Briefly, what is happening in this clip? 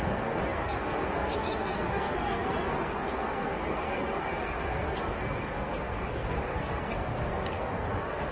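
Tail of a long oil tank-wagon freight train rolling away over the rails.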